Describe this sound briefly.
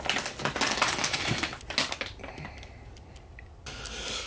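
Clutter being handled and moved about in a small room: a quick run of clicks, scrapes and rattles.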